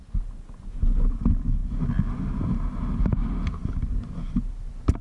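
Wind rushing over the microphone with a low rumble as a dirt bike rides a gravel road. Scattered knocks come from bumps, with a sharp knock near the end.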